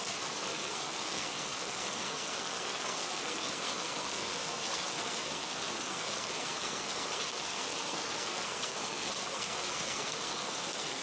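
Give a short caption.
Steady rain: an even hiss of many fine drops, unchanging throughout.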